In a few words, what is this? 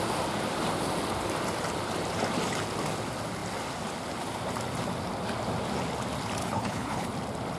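harbour ambience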